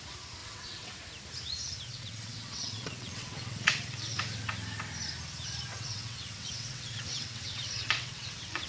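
Birds chirping over and over with short high calls, over a low hum that swells in the middle. A few sharp clicks, the loudest about three and a half seconds in and another near the end.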